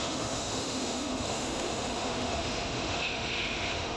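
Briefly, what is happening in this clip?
Homemade engine-driven circular saw bench ripping a teak log into planks. The blade's hiss of cutting wood comes and goes several times over the engine's steady running as the pieces are pushed through.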